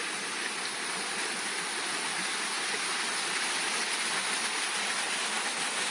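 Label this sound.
river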